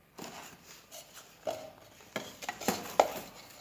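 A run of irregular clicks and knocks, about eight in all, two of them with a short ringing clink.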